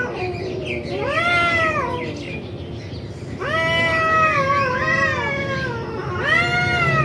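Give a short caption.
Domestic cat caterwauling in a territorial standoff with a rival cat.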